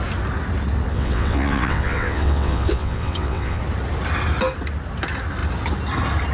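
Stainless-steel plates and a serving spoon clinking now and then as rice and curry are served and eaten, over a steady low rumble.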